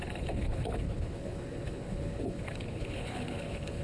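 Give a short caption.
Fishing boat at sea: a steady low rumble of the hull and water, with occasional sharp knocks on the deck.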